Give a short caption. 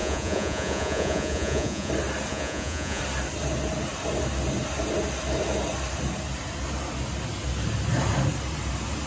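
Pressure washer running steadily, its jet of water hissing as it sprays against a tractor's wheel and frame, over the constant low hum of the washer's motor and pump.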